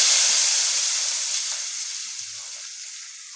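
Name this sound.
hot oil sizzle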